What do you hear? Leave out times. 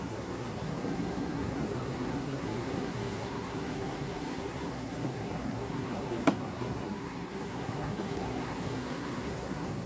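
Rough sea surf breaking and washing onto a beach in a steady, unbroken rush.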